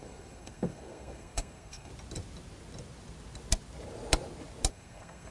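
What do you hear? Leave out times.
About a dozen light, irregular clicks and ticks.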